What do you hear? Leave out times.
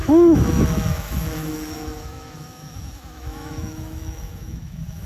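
Radio-controlled helicopter flying high overhead: its motor and rotor make a thin, buzzing whine of steady tones that drift slightly in pitch.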